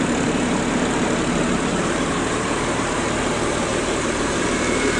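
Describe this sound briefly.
Honda Pilot's 3.5-litre VTEC V6 engine idling steadily.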